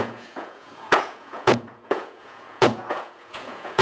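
Repeated heavy thuds of workout strikes or slams in a gym, about six irregular hits in four seconds, each with a short echo.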